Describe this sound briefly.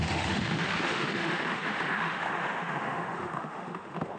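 Wind rumbling on the microphone, with crackling and scraping from footsteps and a sled towed across the ice.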